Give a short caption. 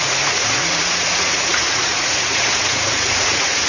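Fountain spray falling and splashing steadily onto a shallow tiled pool, a continuous even hiss of drops hitting the water.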